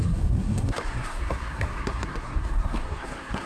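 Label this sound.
street traffic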